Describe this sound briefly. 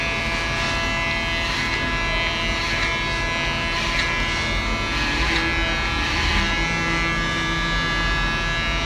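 Electric hair clippers running steadily with a constant hum as they trim the sides and back of a man's short hair.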